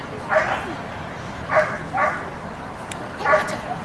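A dog barking in short, sharp single barks, about four of them, at irregular gaps.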